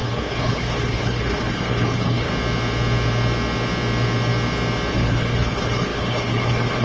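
Steady electrical mains hum, low and unchanging, with faint steady higher tones above it.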